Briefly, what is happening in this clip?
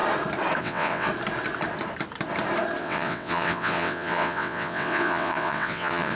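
Wire whisk beating eggs and milk in a glass bowl: rapid, continuous ticking of the wires against the glass with a liquid swish.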